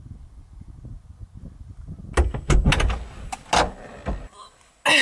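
Knocks and clunks at the open rear door of a Land Rover Defender camper, several sharp ones in quick succession starting about two seconds in. A short squeak comes near the end.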